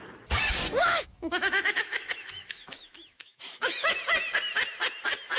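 A loud rushing burst at the start and another about half a second in, then quick, very high-pitched giggling: a rapid string of short laughs bobbing up and down in pitch, cut off suddenly near the end.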